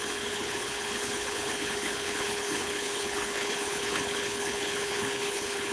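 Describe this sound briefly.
Electric hand mixer whipping egg whites and sugar into meringue in a glass bowl.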